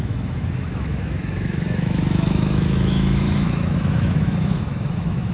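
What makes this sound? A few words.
motorcycle traffic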